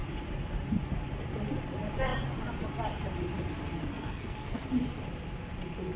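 Steady low rumble of a large airport terminal's background noise, with faint scattered voices and a few soft knocks.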